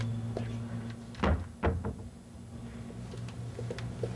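Two short thuds about half a second apart, over a steady low hum.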